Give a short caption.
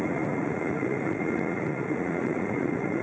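Steady cabin roar of a Boeing 777-200's GE90 turbofans and rushing airflow, heard by the wing as the airliner comes in to land.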